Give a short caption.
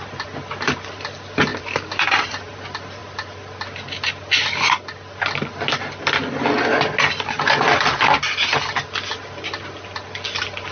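Scattered clicks, taps and scuffs of plastic RC car parts and a plastic toy truck body being handled and hot-glued, with a few short rustling or scraping bursts, over a steady low hum.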